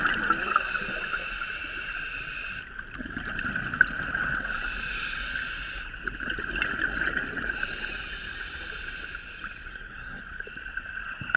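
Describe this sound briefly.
A scuba diver breathing through a regulator, heard through an underwater camera housing.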